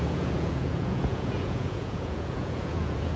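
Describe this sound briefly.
Steady surf and wind noise off the Gulf, with a low, steady hum underneath that swells and fades slightly.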